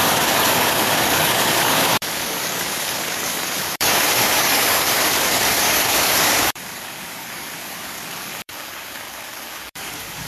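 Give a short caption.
Heavy rain falling and splashing on the ground, in several short takes that change level abruptly.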